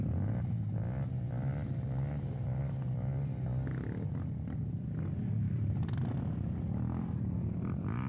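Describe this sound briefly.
Several motorcycle and quad-bike engines running close by in a group ride, loud and continuous, with the revs rising and falling.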